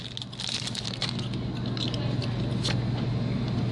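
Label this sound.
booster pack wrapper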